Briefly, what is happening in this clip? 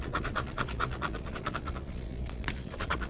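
Metal bottle opener scraping the scratch-off coating from a paper lottery ticket in rapid back-and-forth strokes, in three runs with short pauses between them.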